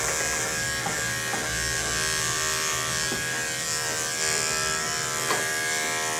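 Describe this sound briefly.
Electric dog-grooming clippers running with a steady buzz as they clip a Scottish terrier's coat, with a few light clicks along the way.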